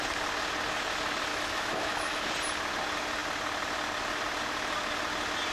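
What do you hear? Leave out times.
A heavy vehicle engine runs at high revs.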